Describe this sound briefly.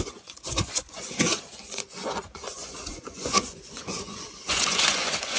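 A cardboard shipping box being opened and unpacked by hand: irregular scrapes, tears and knocks of cardboard and packaging.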